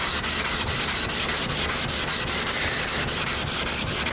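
A flattening stone rubbed in quick, even back-and-forth strokes over the 3000-grit side of a 3000/8000 combination whetstone: a faint, steady stone-on-stone scraping as the whetstone's surface is lapped flat.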